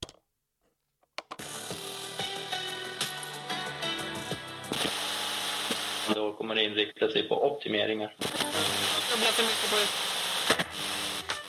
A clip of me turning on my radio and scrubbing through the frequencies. Includes button presses, turning the radio on and off, and setting up the tuner.